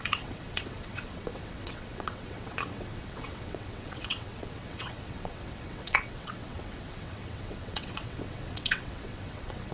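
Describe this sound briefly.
Wet mouth sounds.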